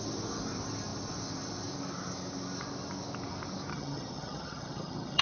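Steady chirping of insects over a low background murmur, with one sharp click near the end followed by a brief high tone.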